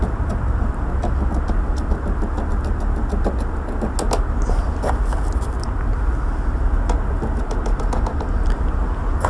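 Fine model railway ballast being spooned from a metal teaspoon onto the track and sleepers: light, irregular ticks and patter of grit and spoon over a steady low hum.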